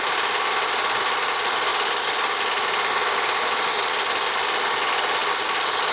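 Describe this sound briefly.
Home-movie film projector running: a steady, rapid mechanical clatter from its film-advance mechanism and motor.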